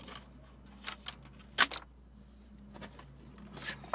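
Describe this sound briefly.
Irregular light clicks and taps of metal and plastic as a BMW E39 hood latch and its release cable are handled and fitted together, with a few sharper clicks.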